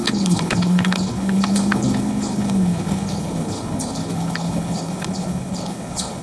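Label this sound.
engine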